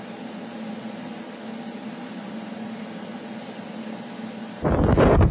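Steady machine-like hum with several constant tones. About five seconds in, a sudden loud rush of noise takes over, with a sharp click near the end.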